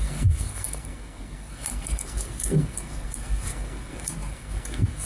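Double-pointed knitting needles clicking and tapping against each other as stitches are worked, with scattered sharp clicks. A few low thumps from handling the work, the loudest about half a second in.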